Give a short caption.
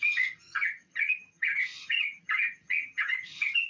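Yellow-vented bulbul (trucukan) singing in a cage.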